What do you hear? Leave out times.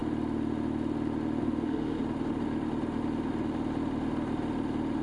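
A vehicle's engine running steadily while driving along a road, with road noise beneath it.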